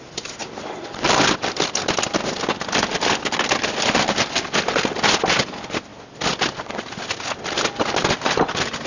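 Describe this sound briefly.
Knife slitting through the thick plastic wrapping of a ceramic fiber insulation blanket, the plastic crackling and crinkling as it is cut and pulled open.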